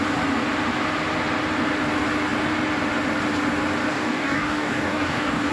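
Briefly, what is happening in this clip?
Tata Hitachi crawler excavator's diesel engine running steadily while the boom and bucket work, a loud continuous noise with a constant low hum through it.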